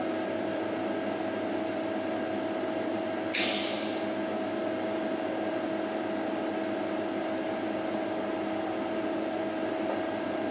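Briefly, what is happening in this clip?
Steady two-tone hum of running workshop equipment.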